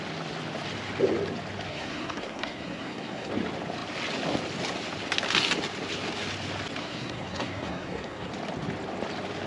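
Dry corn stalks and leaves rustling and crackling as they are pushed aside and handled, louder for a moment about five and a half seconds in.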